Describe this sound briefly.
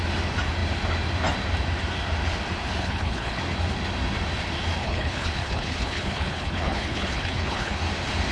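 Loaded coal hopper cars of a freight train rolling past: a steady low rumble with wheels clicking over rail joints.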